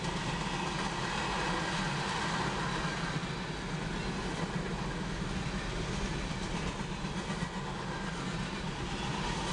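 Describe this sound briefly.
Empty ore hopper cars of a freight train rolling past at a grade crossing, steel wheels rumbling and clattering steadily on the rails.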